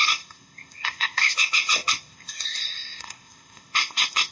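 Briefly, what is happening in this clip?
Common moorhen calling.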